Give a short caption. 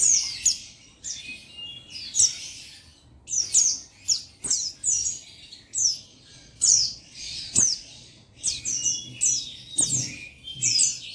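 Male white-eye (pleci buxtoni) singing a fast, continuous run of high, thin chirps, each note sliding down in pitch: a male calling out to a rival. A few faint clicks come in among the notes.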